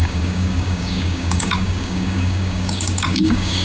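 Computer mouse clicks while navigating folders: a couple about one and a half seconds in and a few more around the three-second mark, over a steady low hum.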